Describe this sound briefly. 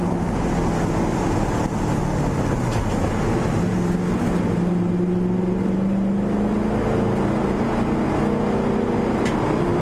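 1999 Ford Mustang GT's 4.6-litre V8 heard from inside the cabin at track speed, the revs rising and falling through corners and gears over wind and road noise.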